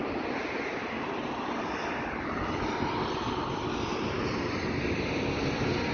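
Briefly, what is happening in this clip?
Road traffic: cars driving past one after another on a city road.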